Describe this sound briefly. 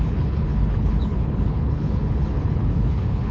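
Steady low outdoor rumble.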